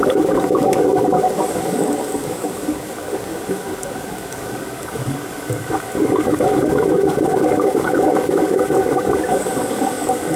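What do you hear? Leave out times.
Scuba diver breathing through a regulator underwater.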